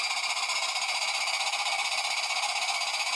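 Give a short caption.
Jensen 20G toy steam engine running, its exhaust steam making a loud, steady hiss through the Ozsteamdemon chuff pot, with no clear beat.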